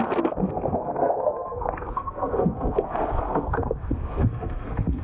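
Splash as the camera goes under the sea surface about at the start, then muffled underwater rushing and gurgling with irregular knocks, heard from the submerged camera.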